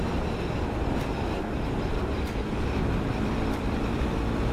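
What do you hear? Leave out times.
Wind rushing over the microphone with the steady drone of a KTM RC 390's single-cylinder engine at highway cruising speed, its pitch drifting slightly up and down.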